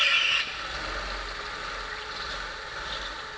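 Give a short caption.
Go-kart running at racing speed, heard from a camera mounted on the kart, with a steady rumble and drone.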